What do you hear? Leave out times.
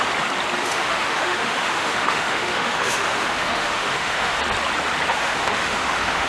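Steady rush of running stream water.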